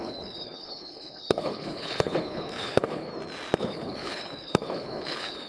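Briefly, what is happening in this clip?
Fireworks: several whistling rockets, their high whistles overlapping and each sliding slowly downward in pitch, with six sharp bangs spread through.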